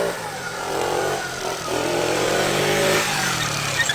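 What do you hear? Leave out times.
Small scooter engine revving up and easing off in about four surges, its pitch climbing with the throttle and dropping back each time, as the rider balances the scooter on its back wheel in a wheelie.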